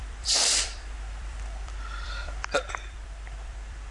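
A person's single short, sharp breath through the nose about half a second in, then three quick clicks close together about two and a half seconds in, over a steady low hum.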